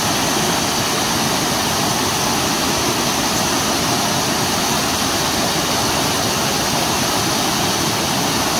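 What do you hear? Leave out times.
Shallow stream running over rocks: a steady, even rushing of water.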